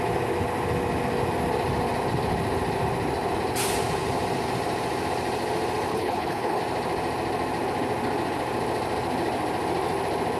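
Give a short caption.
Nishitetsu 5000-series electric train standing at the platform with its equipment running steadily.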